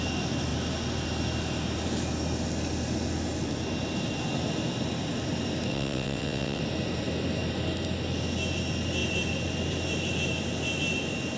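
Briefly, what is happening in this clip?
Steady jet whine and rumble of an IndiGo Airbus A320-family airliner on the apron during pushback by a tug.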